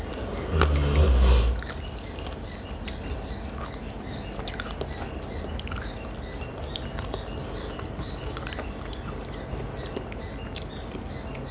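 A person eating close to the microphone: chewing and mouth sounds with small scattered clicks. There is one louder bite about half a second in, lasting about a second.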